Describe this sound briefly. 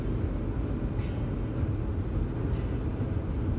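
A car driving at highway speed, heard from inside the cabin: a steady low rumble of road, tyre and engine noise that holds an even level throughout.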